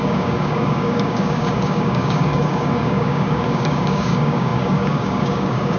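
A steady electrical hum with brief scratchy rustles of handling noise, one from about one to two and a half seconds in and a shorter one about three and a half seconds in.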